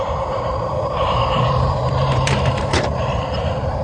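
Battery-powered toy train running around its plastic track, a steady whirring, with a single sharp click about three seconds in.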